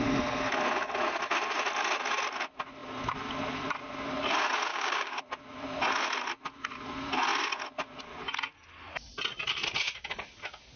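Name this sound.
drill press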